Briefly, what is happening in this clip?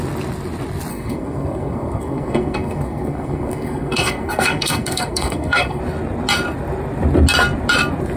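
Chopsticks and a metal frying pan clinking and scraping against a ceramic pot as stir-fried pork and mushrooms are pushed off the pan into it.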